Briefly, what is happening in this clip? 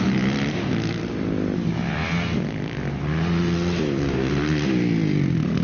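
Dirt bike engines revving on a motocross track, the pitch rising and falling repeatedly with the throttle as the bikes ride the jumps. More than one engine is heard at once.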